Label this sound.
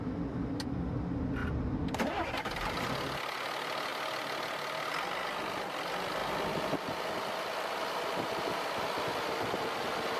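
diesel engine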